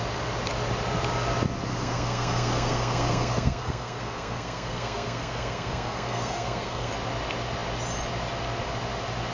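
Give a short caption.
Rheem central air conditioner's outdoor condensing unit running: a steady low hum under the even rush of its condenser fan.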